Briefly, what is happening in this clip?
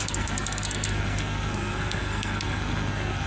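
Short metallic clicks and rattles as a diesel engine's rocker arm is worked back and forth by hand on its rocker shaft, showing play in a rocker bore that has worn loose.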